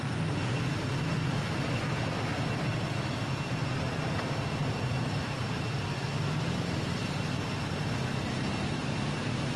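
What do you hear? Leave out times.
Steady outdoor background noise.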